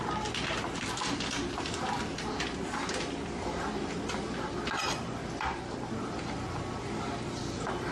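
Small kitchen knife slicing chanterelle mushrooms on a plastic cutting board: irregular soft taps of the blade against the board, with two sharper knocks about four and a half and five and a half seconds in.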